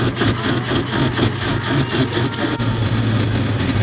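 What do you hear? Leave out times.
Countertop blender running, its motor humming steadily while it churns a smoothie.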